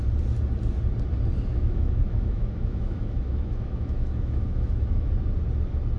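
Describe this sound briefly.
Outdoor ambience dominated by a steady low rumble with no speech.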